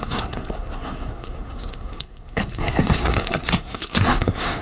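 A pocket knife cutting open a padded paper mailer, the paper crinkling and tearing: a few light clicks at first, then a dense run of crackling rustle from about two and a half seconds in.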